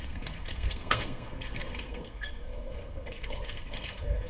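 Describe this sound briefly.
Irregular light clicks and metallic taps as hands work the chrome muffler and its mounting hardware on a motorcycle's exhaust.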